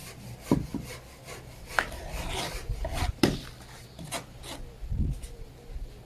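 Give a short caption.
Steel brick trowel scraping wet mortar along the top of a concrete block wall.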